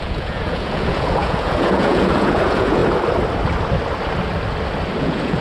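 Sea waves washing in among the large stones of a rock breakwater, one wash swelling about one and a half seconds in and then fading. Wind rumbles on the microphone underneath.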